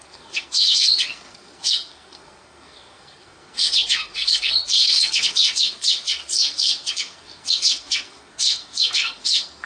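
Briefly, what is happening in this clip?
Eurasian tree sparrows chirping: short, high chirps in bursts.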